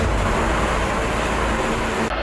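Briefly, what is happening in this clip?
Steady, even roar of a US Navy LCAC hovercraft running over water, its gas turbines and spray blending together.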